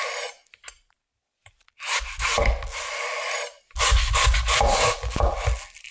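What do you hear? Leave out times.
Kitchen knife slicing thinly through a skin-on apple half on a wooden cutting board: about five cuts, each a rasp through the apple flesh with a sharp tap of the blade against the board.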